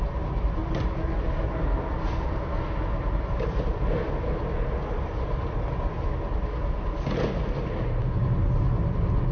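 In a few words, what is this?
tennis ball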